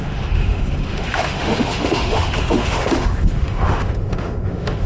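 Low wind rumble on the microphone with light water sloshing against a boat hull.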